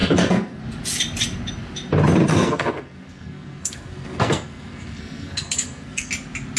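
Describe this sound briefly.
Wrench and bolts clanking and knocking on the metal seat and belt mount of a side-by-side during disassembly.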